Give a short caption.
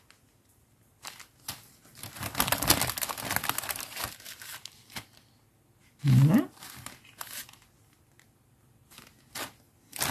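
Small plastic zip-lock bags of diamond painting drills crinkling as they are handled, in several spells with quiet gaps between.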